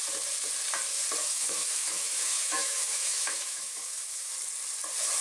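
Onion, tomato and carrot sizzling in hot oil in a pot, with a spatula scraping and knocking against the pot about once a second as they are stirred.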